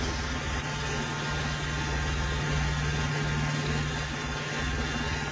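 Scag Tiger Cat zero-turn mower's gasoline engine running steadily at constant speed. Its pitch settles down just as it begins, then holds.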